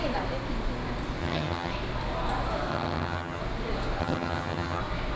Keelung Station, Taiwan - In the station hall
In the station hall
Keelung City, Taiwan